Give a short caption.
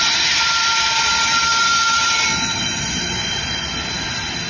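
Norfolk Southern diesel locomotive passing close, its engine rumbling.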